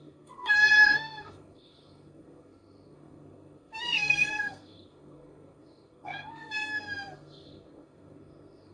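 Kitten meowing three times, each a drawn-out meow a few seconds apart: a kitten calling after its owner has left the house.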